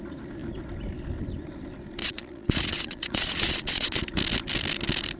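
A bicycle rolling along a paved trail with a steady low rumble. About two seconds in, the tyres run onto a wooden plank bridge: a loud, rattling clatter with quick knocks over the deck boards for about three seconds, then it drops back to the quieter rolling rumble.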